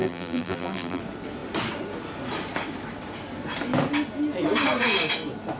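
Dishes and cutlery clinking and clattering in a busy buffet restaurant, with background chatter. Several separate clinks, then a denser clatter about four and a half seconds in that is the loudest part.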